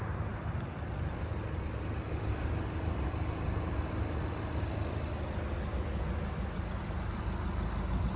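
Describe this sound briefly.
Car engine idling steadily: a low, even hum under outdoor background noise.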